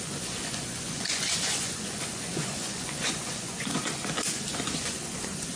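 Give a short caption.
Italian greyhound gnawing a dried pig ear: a few scattered sharp crunches and clicks over faint room tone.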